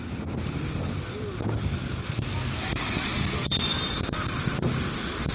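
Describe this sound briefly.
City street traffic running steadily.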